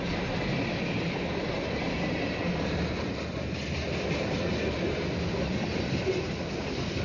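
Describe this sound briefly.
Freight train cars rolling past close by: a steady rumble and clacking of steel wheels over the rail joints, with some wheel squeal.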